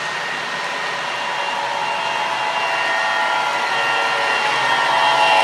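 MTH O-gauge Bessemer & Lake Erie F7 model diesel set running on three-rail track: a steady whir of motor, gears and wheels with a mix of steady tones, growing louder as the train draws near and passes close by near the end.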